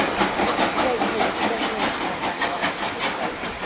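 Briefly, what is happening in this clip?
Steam locomotive working away, its exhaust beats in a quick steady rhythm with a hiss of steam, fading steadily as it draws into the distance.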